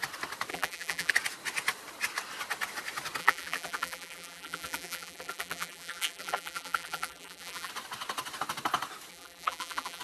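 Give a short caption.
A hand chisel paring and shaving wood off the corners of a wooden lure blank, chamfering it. It makes a rapid run of fine scratchy cuts, stroke after stroke, with short pauses between runs.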